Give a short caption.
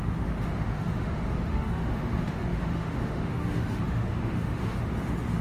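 Steady rumble and running noise of a subway train travelling at speed, heard from inside the carriage.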